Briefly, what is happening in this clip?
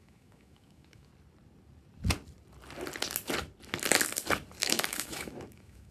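Hands kneading, stretching and folding glossy slime mixed with foam beads, sprinkles and glitter in a glass tray: sticky squelching with crackles and pops. It starts with a couple of sharp clicks.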